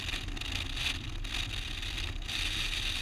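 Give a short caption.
1987 Shelby GLHS's turbocharged 2.2-litre four-cylinder engine pulling hard, its note climbing and dropping back several times through gear changes, beneath a heavy steady rumble.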